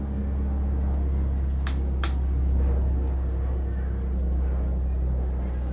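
A steady low rumble with a faint hum, and two sharp clicks close together about one and a half seconds in.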